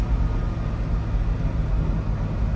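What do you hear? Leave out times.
Alfa Romeo 2000 GTV's 2.0-litre Twin Spark four-cylinder engine, taken from an Alfa 75, pulling the car along the road, heard from inside the cabin as a steady low rumble.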